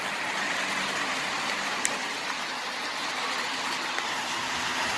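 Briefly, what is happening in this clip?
HO-scale model trains, including Stewart Hobbies diesel locomotive models, running on the layout: a steady whir of small electric motors and metal wheels rolling on the rails.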